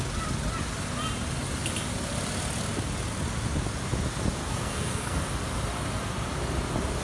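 Bus terminal traffic: a steady low rumble of vehicle engines with road noise.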